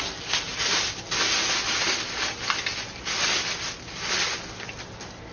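Plastic packaging bag crinkling and rustling in irregular bursts as hands pull a spray-gun handle out of it.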